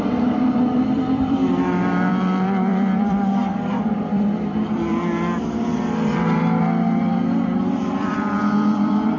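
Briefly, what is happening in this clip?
Several classic touring race cars running together out of a corner under hard acceleration. Their engines drone underneath, and several times a car rises in pitch as it pulls away through the gears.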